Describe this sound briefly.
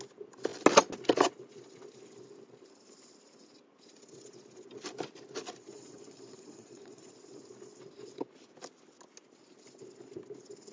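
Cloth rubbing gold embellishing wax into the grain of an ebonized ash platter.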